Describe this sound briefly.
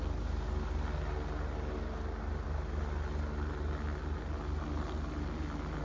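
Helicopter at close range, its turbine engines and rotor running steadily: a fast low rotor beat under a high whine.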